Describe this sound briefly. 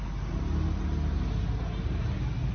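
Busy street ambience: a steady low rumble of motor traffic and engines, with faint voices in the background.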